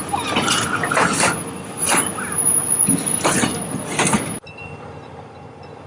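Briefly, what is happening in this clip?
Freight train of hopper wagons rolling slowly past, with a run of loud, irregular metallic clanks and knocks from the wagons and a thin high squeal that comes and goes over a steady low running sound.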